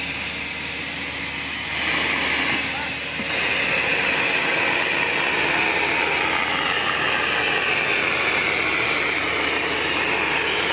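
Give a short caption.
Road-marking machine laying a hot spray-plastic line.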